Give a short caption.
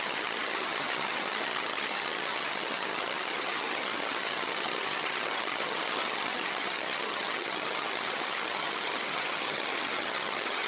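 Shirahige Falls rushing steadily, falling water and the river below making an even roar that holds the same level throughout.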